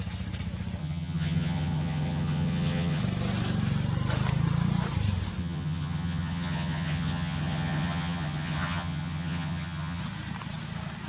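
An engine running, its pitch rising about a second in and dropping back about five seconds in, with scattered crackles of dry leaves.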